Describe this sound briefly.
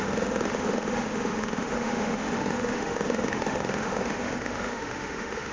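British Seagull two-stroke outboard engine running steadily in a test tank, its propeller churning the water.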